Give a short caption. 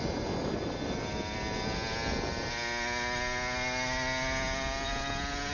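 Generic Trigger SM 50's 50cc two-stroke engine (Minarelli AM6) through an aftermarket Turbokit exhaust, heard on board while riding. It revs up through the gears in rising sweeps of pitch.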